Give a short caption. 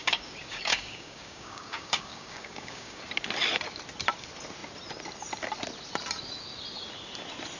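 Wild songbirds chirping and singing in spring woodland, with sharp clicks and knocks from metal and wooden gear being handled.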